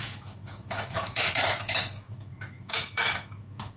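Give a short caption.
A utensil scrapes and clinks against the cake plate and bowl in short, irregular strokes as cream is spread over a cake layer.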